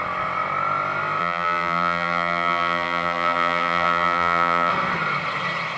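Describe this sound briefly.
Sodi RX250 rental go-kart engine at full race pace, heard from on board; its pitch falls and climbs again several times as the kart slows and accelerates again.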